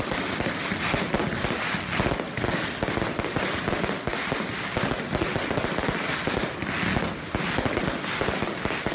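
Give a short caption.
Fireworks barrage.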